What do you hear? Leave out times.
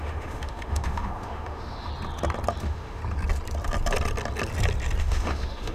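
Steady low outdoor rumble.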